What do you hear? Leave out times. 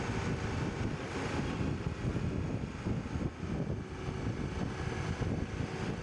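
Motorcycle running at road speed, its engine under a steady rush of road and wind noise.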